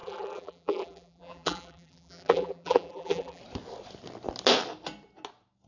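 Open-end steel wrench on the hex of a threaded levelling foot of a quilting-frame leg, clinking and scraping as it is turned and refitted, about seven irregular metallic clinks. The foot is being screwed round to raise the leg and level the frame's carriage track.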